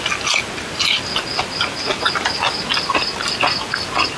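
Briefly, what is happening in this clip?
Close-up eating sounds: a person chewing and smacking through a meal of chicken and fish curry with rice and salad, with sharp, irregular clicks and occasional crunches from bites.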